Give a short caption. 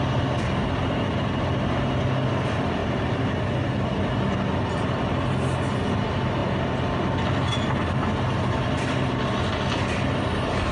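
Heavy diesel engine running steadily at an even low pitch, with a few faint light clicks and knocks.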